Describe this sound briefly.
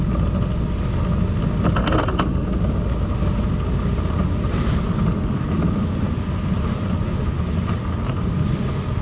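Steady low rumble of city street ambience, with traffic noise and a few short knocks and clicks.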